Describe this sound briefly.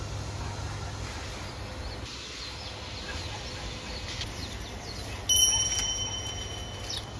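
Loquat branches being handled as fruit is picked off the tree.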